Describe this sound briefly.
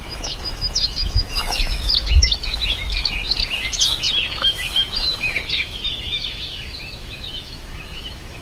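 Several songbirds singing together.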